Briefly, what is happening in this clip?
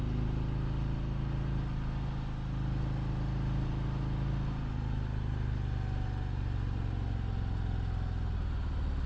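Harley-Davidson Road Glide's V-twin engine under way on a climbing road.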